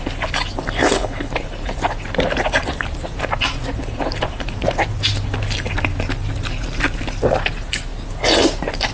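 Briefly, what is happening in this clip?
Close-miked eating of saucy noodles: soft wet chewing and mouth clicks, broken by a few louder slurps of long strands.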